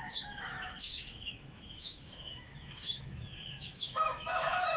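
A rooster crowing, one crow trailing off about a second in and a second long crow starting about four seconds in, with small birds chirping about once a second throughout.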